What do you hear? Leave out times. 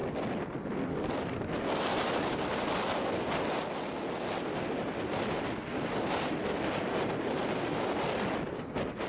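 Strong wind buffeting the microphone, over the rumble of a long freight train's cars rolling past.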